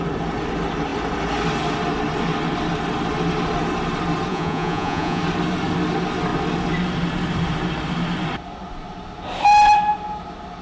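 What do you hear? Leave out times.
Steam locomotive gives a short whistle blast.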